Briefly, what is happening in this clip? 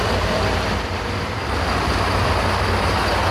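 Two coupled Siemens Desiro diesel multiple units passing close by, their diesel engines running under a steady low rumble of wheels on rail.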